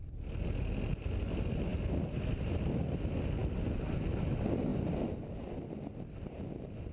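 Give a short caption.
A car driving.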